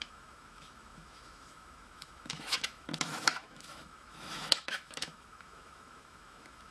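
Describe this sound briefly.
A square of origami paper being handled and creased by hand.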